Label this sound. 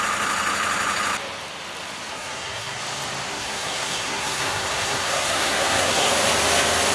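fire engine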